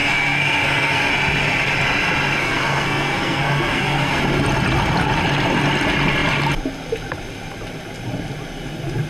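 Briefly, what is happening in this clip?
Underwater sound of a scuba diver breathing through a regulator, heard through a camera's waterproof housing.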